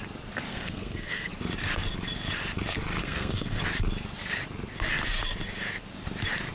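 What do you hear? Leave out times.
Cat right up against the microphone: fur brushing and rubbing, with scattered sharp clicks and a couple of soft low bumps.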